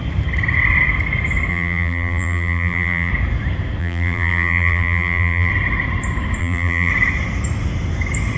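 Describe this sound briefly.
A chorus of frogs calling.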